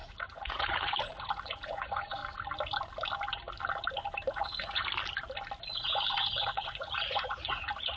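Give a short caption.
Water trickling and splashing continuously, a dense patter of small drips and splashes.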